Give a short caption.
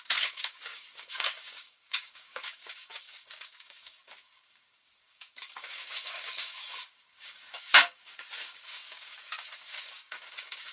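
Unpacking: cardboard box flaps and plastic wrapping rustling as parts are handled, with irregular knocks and clinks of the parts being set down.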